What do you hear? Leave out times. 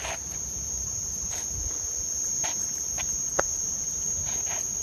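Insects trilling in one steady high note, with scattered faint clicks and taps.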